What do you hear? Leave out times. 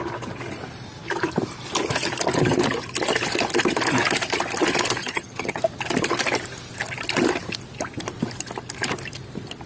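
Water splashing and trickling close by, in irregular small splashes and drips.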